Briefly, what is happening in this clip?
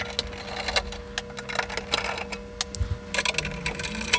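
Screwdriver working screws out of a sheet-metal chassis: many small metallic clicks and ticks from the screws and tool.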